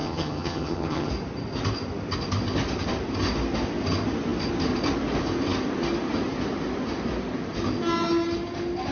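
Vande Bharat Express electric train set pulling out alongside, its wheels clicking steadily over the rail joints with a running rumble. About seven and a half seconds in, a train horn sounds two notes in succession, the second lower.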